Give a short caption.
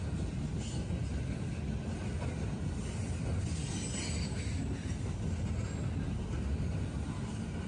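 Covered grain hopper cars of a long freight train rolling past: a steady rumble of steel wheels on rail.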